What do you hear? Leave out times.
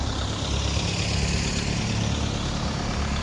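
A motor vehicle drives past close by on a street.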